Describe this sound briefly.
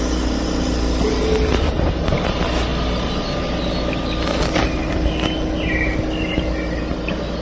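Olive OLV-5 oxygen concentrator running, a steady compressor hum. A few short, high chirps sound over it.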